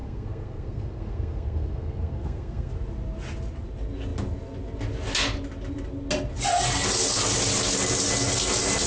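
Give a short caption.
A few clicks.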